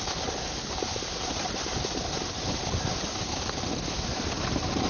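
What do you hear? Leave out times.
Rushing, rumbling noise of wind and handling on the camera's own microphone.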